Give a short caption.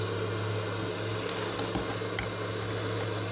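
Hot air gun blowing steadily against a mouse's label to soften its adhesive: an even whir of air with a low hum.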